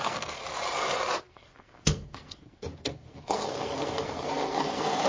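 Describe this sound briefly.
Steel V-notch trowel scraping and combing thinset mortar across a subfloor, a steady rasping in two stretches.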